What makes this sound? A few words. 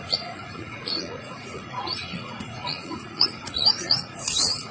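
bird chick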